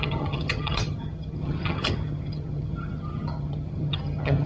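Small irregular clicks and ticks as a drain plug is threaded back into a scooter's crankcase by hand. A low hum comes in near the end.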